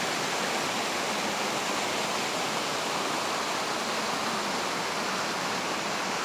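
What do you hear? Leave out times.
Water spilling over a river anicut (weir), with a steady rushing sound.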